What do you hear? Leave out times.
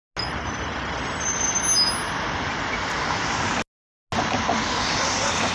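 City street traffic: cars driving past and a tram pulling in close by, a steady mix of engine and rolling noise.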